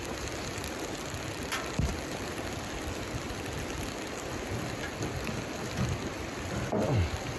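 Steady crackle and sizzle of a wood fire burning in a small portable camp stove, with a few sharp pops about one and a half seconds in. Near the end comes a louder clack of wood against the stove as a stick is fed into the open firebox.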